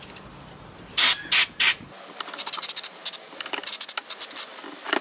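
Aerosol carburettor cleaner sprayed onto a motorcycle carburettor body: three short hissing bursts about half a second in, then a run of quick, short spurts.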